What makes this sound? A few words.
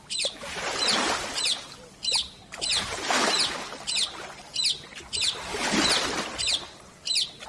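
paddle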